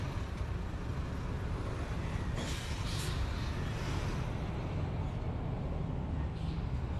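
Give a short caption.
Heavy road traffic rumbling at a junction, with truck and car engines running close by. Several short air-brake hisses stand out.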